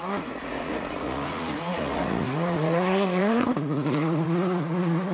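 Hyundai i20 Rally 2 rally car's turbocharged four-cylinder engine revving hard on a dirt stage. Its pitch falls to a low point about two and a half seconds in, climbs back up under acceleration, drops briefly at a gear change and holds high near the end.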